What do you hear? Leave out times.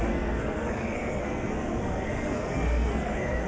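Rear-mounted engine of a Sunbeam running with a steady, dense mechanical noise.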